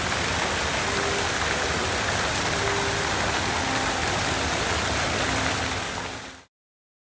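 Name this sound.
ambient noise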